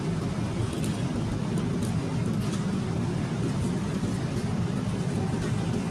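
Steady low drone of a jet airliner cabin in flight, with faint crinkles and clicks of plastic food wrappers being handled.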